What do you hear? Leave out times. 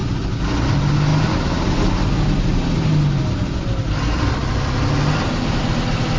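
Ashok Leyland 3118 truck's diesel engine running loud.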